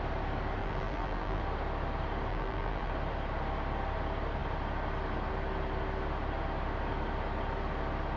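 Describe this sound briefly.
Heavy diesel engine idling steadily, an unbroken hum with a few steady tones.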